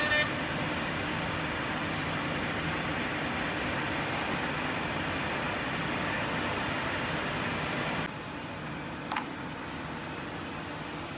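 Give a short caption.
CNC curved drawer-groove milling machine running, its router spindles and dust extraction giving a steady loud hiss.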